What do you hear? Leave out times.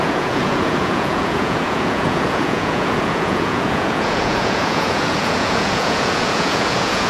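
Shallow rocky river flowing, a steady rush of water over stones.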